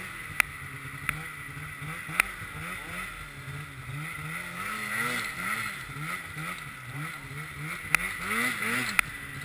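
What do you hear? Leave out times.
Polaris snowmobile engine running under way.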